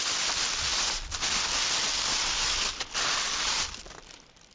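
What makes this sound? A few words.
plastic bag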